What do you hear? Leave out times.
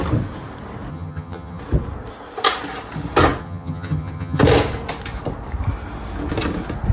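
Minn Kota Terrova trolling motor being stowed by hand: a series of sharp clunks and knocks from the bow mount as the shaft swings up and seats.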